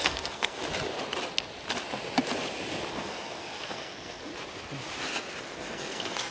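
Footsteps crunching on loose pebbles for the first couple of seconds, then a steady rushing hiss of outdoor background noise.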